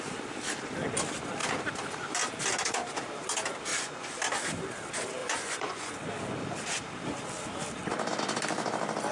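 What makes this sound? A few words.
clicks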